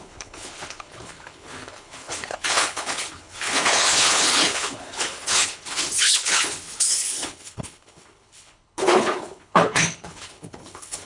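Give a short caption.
Handling noises from a freestanding front-loading washing machine being moved and worked on.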